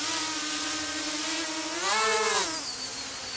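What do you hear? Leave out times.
Mini tricopter's small electric motors and propellers whining as it lifts off and hovers under its KK2 flight controller's auto-level mode.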